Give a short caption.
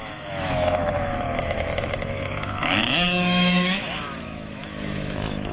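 Small 50cc two-stroke motocross bikes revving as they ride the track, the engine pitch rising and falling again and again through the gears and over the jumps.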